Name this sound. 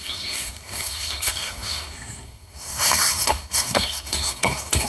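hatchet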